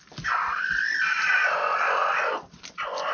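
Chickens making two long, harsh, growling calls, the "dinosaur noises" chickens make; the second begins about two and a half seconds in.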